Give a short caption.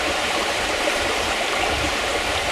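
A small river running over gravel riffles: a steady rush of water.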